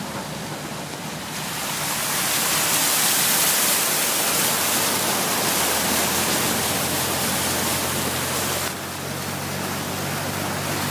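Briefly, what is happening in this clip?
Floodwater rushing and splashing along the side of a vehicle driving through it.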